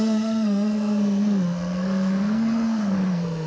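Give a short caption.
FPV quadcopter's motors and propellers whining, the pitch repeatedly rising and falling as the throttle is worked.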